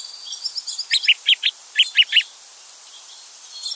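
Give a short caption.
Small songbirds calling: short, sharp call notes, often in quick clusters of three to five, with fainter high, thin calls between them, over a steady hiss.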